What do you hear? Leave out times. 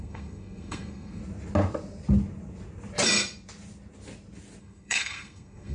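Irregular metallic clinks and knocks, about eight in all.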